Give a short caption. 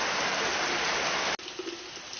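Heavy rain falling.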